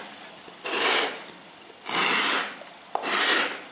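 A lump of dried white wall putty scraping across a bare concrete floor as it is drawn with like chalk: three separate scraping strokes about a second apart.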